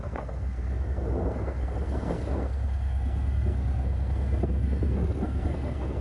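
Harley-Davidson CVO Ultra Glide's V-twin engine running steadily at road speed while riding, with wind noise on the microphone.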